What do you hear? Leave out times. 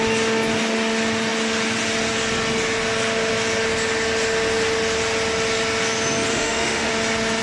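Hydraulic power unit of an automatic horizontal carton baler running: a steady hum of the electric motor and hydraulic pump with a constant low whine, over an even hiss.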